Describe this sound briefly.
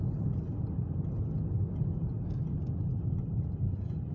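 A car driving, heard from inside the cabin: a steady low rumble of engine and road noise.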